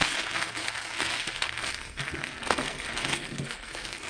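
Plastic bags crinkling and rustling as hands handle and shift small bags of rhinestone drills and keychain parts.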